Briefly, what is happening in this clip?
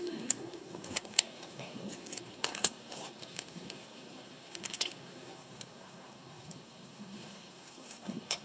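Scattered light clicks and metallic clinks of a steel rule, square and marker being handled and set down on a concrete floor, one at a time with pauses between.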